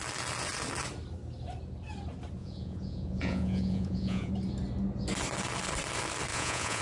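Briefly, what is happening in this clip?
Electric arc welding of a steel strip onto a steel compressor tank.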